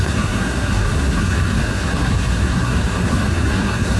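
A steady, unchanging low mechanical drone, like a machine running, that starts and cuts off abruptly.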